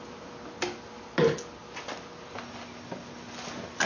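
Wooden hive frames knocking against the wooden super box as they are set in. A light knock comes about a second in and a sharper one just after, followed by a few faint taps.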